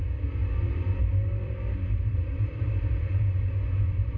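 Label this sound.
car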